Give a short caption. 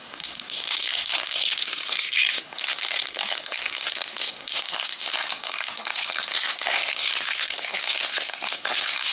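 Foil wrapper of a Pokémon trading-card booster pack crinkling and tearing as it is opened by hand.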